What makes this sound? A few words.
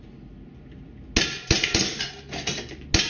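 airsoft pistol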